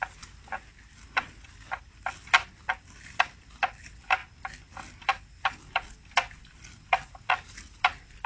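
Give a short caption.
Water buffalo cropping grass up close.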